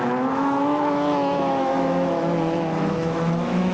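Rallycross cars of the over-1600 cc class racing at full throttle, their engines revving hard. The engine pitch climbs in the first second, then holds and wavers through the corner.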